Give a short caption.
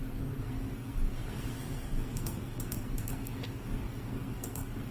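Light clicks of a computer keyboard and mouse.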